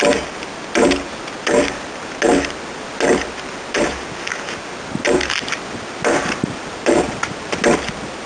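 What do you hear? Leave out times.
Replica medieval axe chopping into a timber beam, hewing a tenon by hand.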